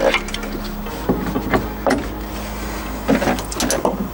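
Irregular clicks and light knocks of a hand tool and plastic and metal parts being handled around a car battery and its terminal clamps, about half a dozen spread through a few seconds.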